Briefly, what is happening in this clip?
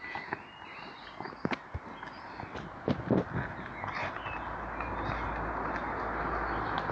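A border collie handling a plastic frisbee on stone paving: scattered light taps and scrapes of claws and frisbee on stone.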